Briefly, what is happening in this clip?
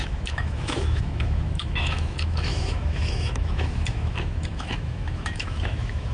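A man eating with his mouth open: wet chewing, lip smacks and small crunches that come as frequent short clicks.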